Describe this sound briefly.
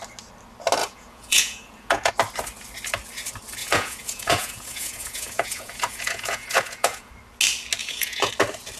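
Small screwdriver taking screws out of a laptop's plastic bottom case, with scattered sharp clicks and clinks as the loose screws are lifted out and dropped into a plastic parts box.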